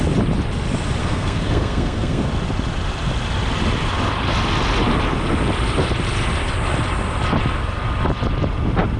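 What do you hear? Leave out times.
Honda Super Cub C125's single-cylinder four-stroke engine and exhaust running steadily under way, with wind buffeting the microphone.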